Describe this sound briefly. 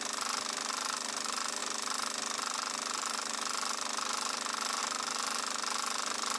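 Film projector mechanism running with a steady, rapid mechanical clatter and hiss, unchanging throughout.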